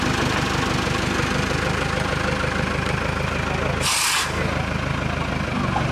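Heavy diesel engine idling steadily, with a short, sharp hiss of released air about three and a half seconds in.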